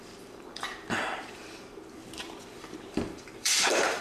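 Slushy Slurpee drinks being sucked through straws, with plastic cups being handled. Near the end a loud, harsh plastic crackle as a domed lid is pried off a cup.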